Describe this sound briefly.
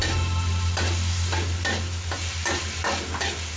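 Metal spatula scraping and clacking against a steel wok in quick, uneven strokes as sliced pork stir-fries, with oil sizzling underneath.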